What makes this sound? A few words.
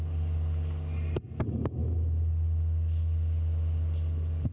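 PA system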